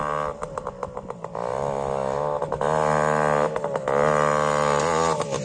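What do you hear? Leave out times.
Motovespa Vespino ALX moped's small two-stroke engine running through its new exhaust, revving up and falling back several times.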